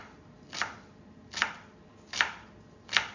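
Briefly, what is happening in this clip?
Chef's knife chopping a shallot on a wooden cutting board.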